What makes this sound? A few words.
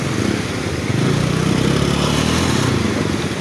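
motorcycle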